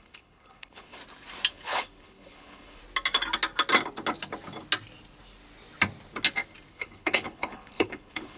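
Metal clicks and knocks from working a lathe milling attachment by hand, with a spanner on the chuck holding a brass workpiece. There are a few sharp clicks at first, then a quick run of clicks about two and a half seconds in, then separate clinks and knocks.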